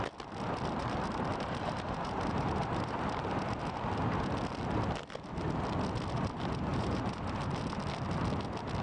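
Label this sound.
wind noise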